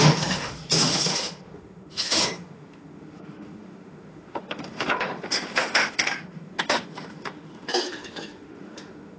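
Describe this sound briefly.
Scrap metal clanking, rattling and scraping as long metal pipes are shoved into a van's cargo area packed with appliance cabinets and a metal rack.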